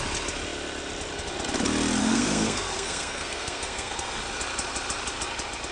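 2022 Rieju MR 300 Pro's two-stroke engine running as the dirt bike rides a trail. It revs up and back down about one and a half seconds in, then runs at lower revs.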